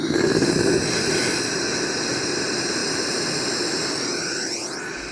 Sound effects > Objects / House appliances
SteamIron Steam Rumbling V01
A sustained mechanical rumble of a steam iron in operation. Ideal for machinery layers, background texture, or ambient beds.
rumble, appliance, machine, industrial, texture, ambience, steam